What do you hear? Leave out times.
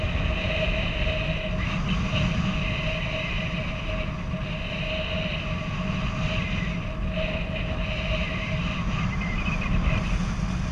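Wind noise from the airflow over the camera during paraglider flight: a steady rushing with a thin steady whistling tone running through it.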